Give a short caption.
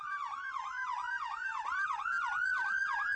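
Fire engine sirens sounding together.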